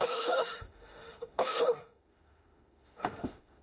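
A man coughing hard twice in the first two seconds as he comes to, rough and hoarse, then softer short breaths and a sharp click near the end.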